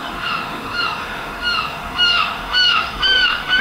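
A bird calling over and over, short honk-like calls about twice a second that grow louder toward the end.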